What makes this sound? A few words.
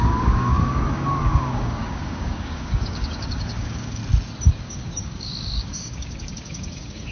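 marsh ambience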